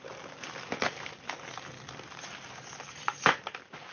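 Plastic bubble wrap crinkling as it is handled and unwrapped by hand, with a few sharp crackles, the loudest about three seconds in.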